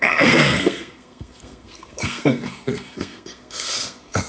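A person coughing: one loud cough just after the start, then several shorter coughs and throat-clearing sounds.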